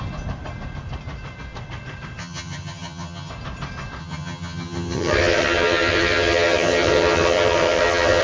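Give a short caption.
Steam locomotive whistle of Nickel Plate Road 2-8-4 No. 765 blowing a loud multi-note chord in long blasts.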